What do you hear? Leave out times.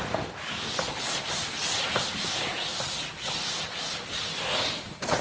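A cloth rubbed back and forth across a chalkboard, wiping off chalk writing.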